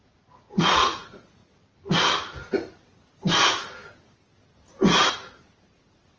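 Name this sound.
breathing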